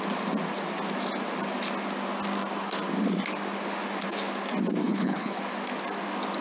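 Computer keyboard keys clicking at an irregular pace as code is typed, over a steady low hum and hiss.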